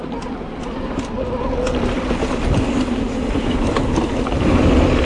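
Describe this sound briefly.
Mountain bike rolling down dry dirt singletrack: tyres running over the hardpack with wind rushing on the camera microphone and a steady hum underneath.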